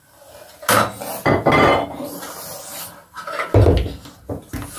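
Kitchen clatter of a metal tablespoon knocking against a mixing bowl and the worktop: several separate sharp knocks, the loudest about a second in and near four seconds.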